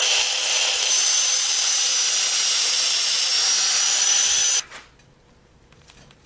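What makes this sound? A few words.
angle grinder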